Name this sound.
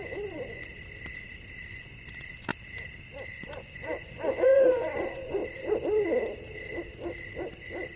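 owl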